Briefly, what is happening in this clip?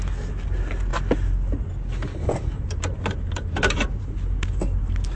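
A small motorbike engine idling steadily.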